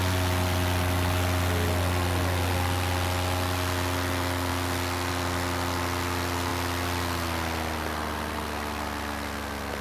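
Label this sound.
paramotor engine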